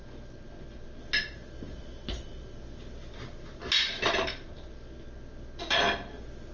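A kitchen knife knocking and scraping against a plate as an orange is cut in half: a few light clicks, then a sharp knock about four seconds in with a short clatter after it, and another clatter about six seconds in.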